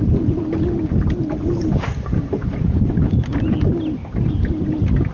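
Bow-mounted electric trolling motor humming in short on-and-off spurts, its pitch wavering, with wind rumbling on the microphone and scattered small clicks.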